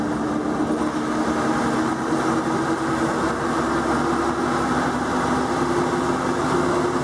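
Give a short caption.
Jelcz 120MM/2 city bus heard from inside the passenger cabin, its engine and transmission running as it drives.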